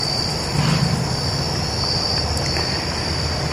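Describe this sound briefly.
A chorus of crickets chirping: a steady, high, pulsing trill that never lets up. Underneath it, faint low background noise swells now and then.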